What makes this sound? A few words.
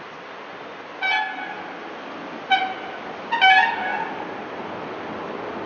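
car horn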